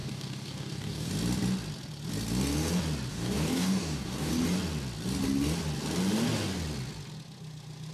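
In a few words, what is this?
car engine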